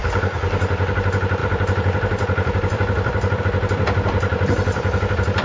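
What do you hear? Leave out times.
Side-by-side engine idling steadily, with the exposed CVT drive belt and the STM tuner secondary clutch turning. A few short clicks come as it is shifted in and out of gear, with a slight bump going into gear: a sign the belt is set a little too tight, calling for slightly more deflection.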